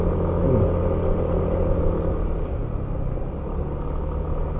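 Motor scooter engine running while riding, over low wind rumble on the microphone. Its steady hum fades after about two seconds, leaving mostly rumble.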